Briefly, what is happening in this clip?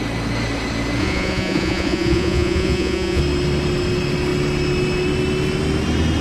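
The foam boat's 6000 W electric motor whines.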